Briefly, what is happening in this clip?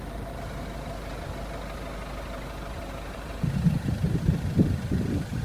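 Steady low hum of vehicle engines idling at a closed level crossing.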